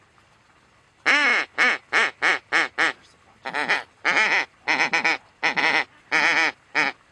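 A loud series of mallard-style quacks starting about a second in: six quick quacks, then after a short pause a slower run of longer, drawn-out quacks.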